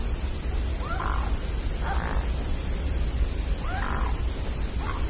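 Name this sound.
swan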